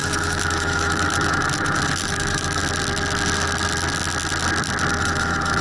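Motorcycle engine running steadily while riding, its note falling slightly near the end.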